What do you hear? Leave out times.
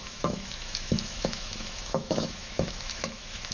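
Sliced onions, dried red chillies and cumin sizzling in hot oil in a black karahi, a tadka being fried, with a steady hiss. A perforated spatula stirs them, clicking against the pan about a dozen times at irregular moments.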